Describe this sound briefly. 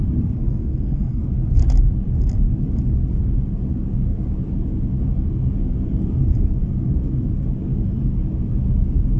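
Car cabin noise while driving on a snow-packed road: a steady low rumble of the engine and tyres. A few faint, short ticks are scattered through it.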